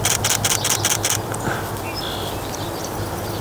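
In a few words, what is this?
camera shutter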